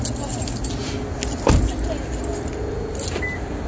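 Keys jingling in a hand during a walk across a parking lot, over a low steady outdoor rumble, with one sharp knock a little before halfway.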